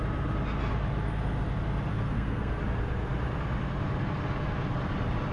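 Semi truck's diesel engine and road noise, a steady rumble heard from inside the cab as the truck moves.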